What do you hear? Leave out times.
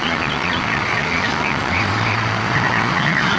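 Rapid, short, high chirps from small animals, many in a loose flurry over a steady outdoor hiss.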